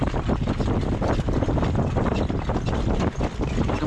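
Wind rushing over the microphone, with the steady rumble of a jog cart's wheels and a harness horse's hooves on a dirt track, heard from the cart seat.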